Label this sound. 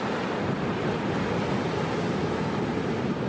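ocean waves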